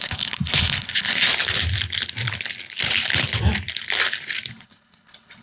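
Advent calendar door and its small packet being torn open and handled: a run of tearing and crinkling with a sharp snap about half a second in, stopping about four and a half seconds in.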